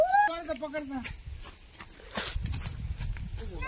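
A drawn-out vocal call that wavers up and down in pitch for about the first second, with a shorter gliding call near the end, over a low rumble in the second half.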